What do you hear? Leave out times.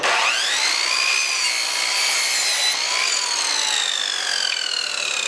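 Power saws cutting plywood.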